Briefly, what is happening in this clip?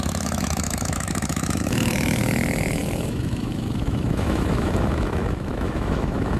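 Custom Yamaha SR single-cylinder motorcycle engines running with a steady, rapid beat of exhaust pulses as the bikes move off. Later the engine is heard from on board a moving motorcycle.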